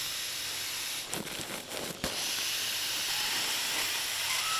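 Air hissing as a nylon pump sack is squeezed down to push air into an inflatable sleeping pad. Rustling and knocks of the bag come first, and the steady hiss sets in about halfway through.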